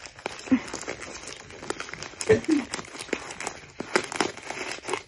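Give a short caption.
Newspaper crinkling and rustling in many short crackles as it is crumpled and pushed bit by bit into a small paper pouch.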